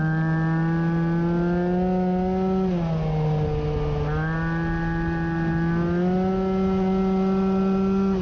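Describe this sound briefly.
Peugeot 103 Vogue moped's 50cc single-cylinder two-stroke engine, rebuilt and converted to a variator, running under way with a buzzing note whose pitch creeps slowly upward.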